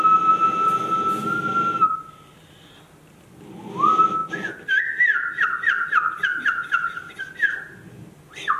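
Whistling coming out of a small Kustom amplifier speaker. One long steady note is followed, after a pause, by a rising note and then a quick run of short falling whistles, about three a second, with a few more near the end.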